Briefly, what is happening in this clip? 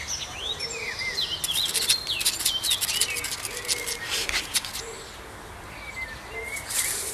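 Outdoor ambience with small birds chirping.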